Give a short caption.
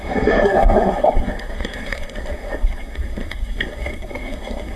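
Muffled underwater sound of water moving around a diver's camera housing.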